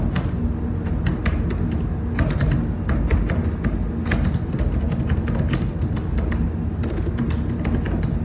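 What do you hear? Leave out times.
Typing on a computer keyboard: a continuous run of irregular key clicks, fairly faint.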